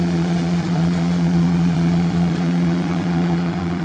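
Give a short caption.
Toyota Land Cruiser 70's engine held at steady high revs, pulling the truck through bog mud. The drone stays at one pitch and slowly fades as the truck moves away.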